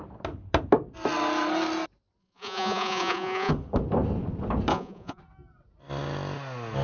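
A few sharp knocks on wood, then a power tool whining in three short runs. The pitch of the second and third runs dips and recovers as the tool works the wood.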